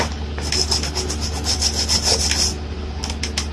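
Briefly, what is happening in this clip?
Handling noise.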